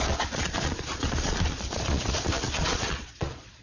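Handling noise of a matted print being pulled out of its packaging: rustling with an irregular run of light taps and knocks, dying away about three and a half seconds in.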